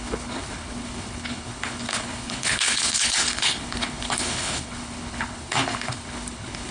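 Boiled crab leg shells cracked and snapped apart by hand: a single crack, then a quick run of sharp snaps about three seconds in, and one more crack near the end.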